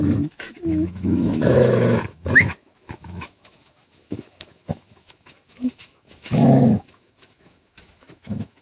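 Dogs growling in rough play over a rope tug toy, with a short, sharp, rising yelp about two and a half seconds in, the loudest sound, and a few more short growls or barks later on.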